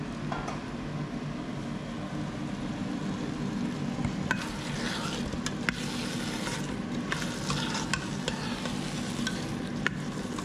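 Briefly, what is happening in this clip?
Food sizzling in the steel inner pot of an electric pressure cooker on sauté while rice is tipped in and stirred with a steel ladle.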